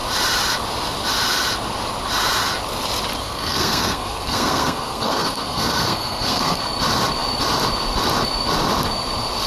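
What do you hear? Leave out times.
Rhythmic hissing puffs as smoke is blown onto a wild bee nest to calm the bees before harvest.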